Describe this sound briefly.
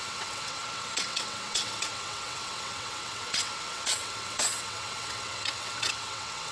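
Hammer blows on a red-hot steel spear head lying on a small round anvil, forging the blade.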